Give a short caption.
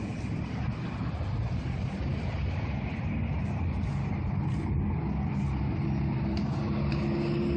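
Motor vehicle on a nearby road, its engine running with a low rumble that grows steadily louder.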